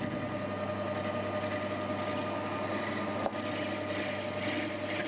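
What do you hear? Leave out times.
Metal lathe running, its motor and gears giving a steady hum and whine as it turns a steam wagon valve built up with 309 stainless weld. A higher hiss comes and goes over the top.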